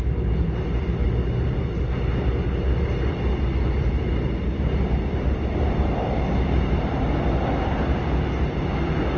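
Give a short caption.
Inside a Korail electric commuter train car pulling away.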